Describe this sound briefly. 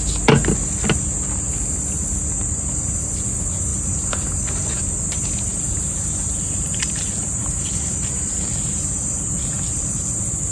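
Steady high-pitched drone of insects.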